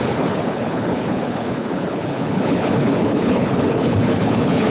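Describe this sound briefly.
Ocean surf.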